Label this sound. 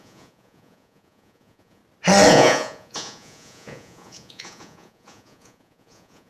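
sneeze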